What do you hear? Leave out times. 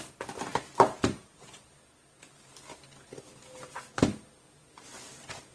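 A cardboard DVD box being handled on a wooden tabletop.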